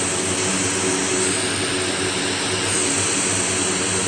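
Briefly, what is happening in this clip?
Hot air rework station blowing a steady stream of hot air onto a logic board to desolder a large shorted capacitor.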